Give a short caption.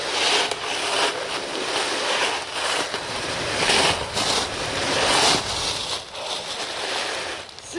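Branches and leaves of a felled tree rustling and scraping as the tree is dragged across the ground, in uneven surges.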